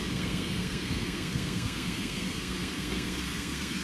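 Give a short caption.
German ICE high-speed electric trains at the station platform.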